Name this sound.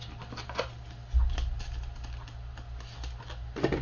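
trading cards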